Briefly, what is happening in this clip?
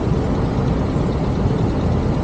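Motorcycle engine running with road and traffic noise while riding in city traffic.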